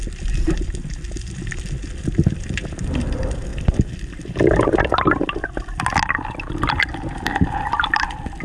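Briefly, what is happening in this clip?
Muffled underwater water noise picked up by a diver's camera.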